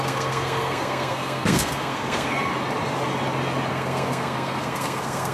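A steady low hum under an even background noise, with one sharp, loud bang a little under one and a half seconds in.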